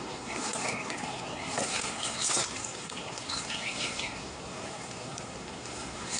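Hands kneading damp groundbait in a plastic bucket, with a few sharp clicks and knocks as the mix is worked. Small birds chirp faintly in the background.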